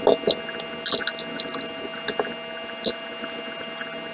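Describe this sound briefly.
A metal fork prying yolks out of halved hard-boiled eggs and knocking them into a plastic container: scattered soft clicks and taps, a dozen or so, irregularly spaced.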